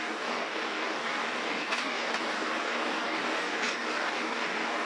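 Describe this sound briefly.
Lamborghini LM002's 5.2-litre Countach V12 running at a steady cruise, heard from inside the cabin under a constant rush of road and wind noise.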